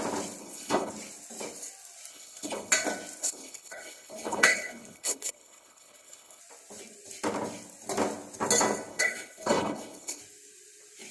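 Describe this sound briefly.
Steel spoon scraping and stirring vermicelli as it fries in ghee in a metal pot.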